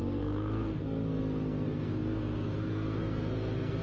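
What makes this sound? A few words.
motorcycle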